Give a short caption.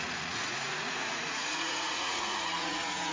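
Street Outlaw drag race car launching and making a full-throttle pass down the strip.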